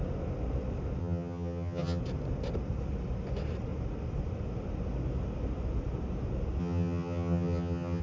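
Steady low road and engine rumble inside a moving car's cabin on a wet, slushy road, with a few short clicks between about one and a half and three seconds in.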